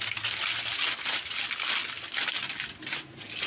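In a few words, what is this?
aluminium foil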